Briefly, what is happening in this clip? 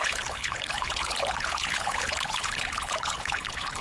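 Thin trickle of water spilling off a rock ledge into a small shallow pool, a steady run of small splashes and dribbles.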